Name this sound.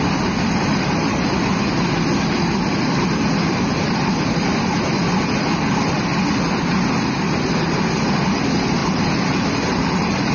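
freight train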